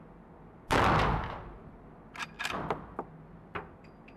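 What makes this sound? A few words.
rifle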